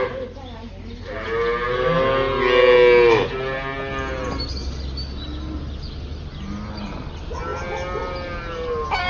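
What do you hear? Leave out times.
Cattle mooing.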